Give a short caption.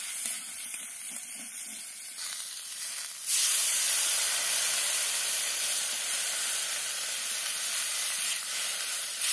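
Hot oil sizzling in a metal kadai as dried fish and cut okra fry over a wood fire.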